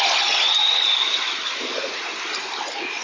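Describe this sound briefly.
Large audience applauding and cheering in a speech hall, dying down gradually.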